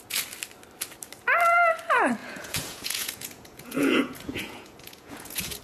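Package wrapping crinkling and rustling as it is torn open and handled. About one and a half seconds in comes one loud, brief, high-pitched whine that drops in pitch at its end, and a short low murmur follows a couple of seconds later.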